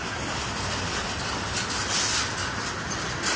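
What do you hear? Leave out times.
Freight train passing at close range: steady wheel-on-rail rumble from covered hopper cars, with several sharp knocks.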